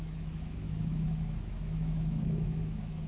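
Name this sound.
engine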